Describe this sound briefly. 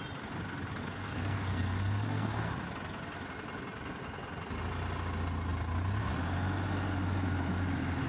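Toyota Dyna 130HT dump truck's diesel engine pulling at low speed as the truck crawls over soft, loose sand-and-gravel fill.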